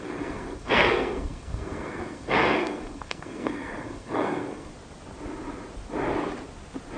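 A person breathing close to a helmet-mounted microphone: four faint breaths, roughly two seconds apart.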